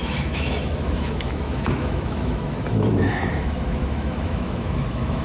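Handling noises as a chainsaw cylinder is set and positioned on a wooden workbench: a sharp click about one and a half seconds in and a short low knock a second later, over a steady low hum.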